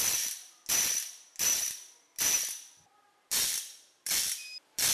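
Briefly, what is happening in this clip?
Magnetic 24-tooth ratchet freehub of a mountain-bike rear hub spun by hand over and over.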